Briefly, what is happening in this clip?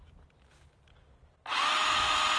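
Cordless electric chainsaw cutting through a round wooden fence post.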